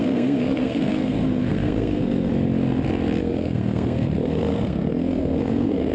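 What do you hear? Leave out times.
Motocross dirt bike engine revving hard and shifting through the gears at race pace, its pitch climbing and dropping over and over, heard from a helmet-mounted camera.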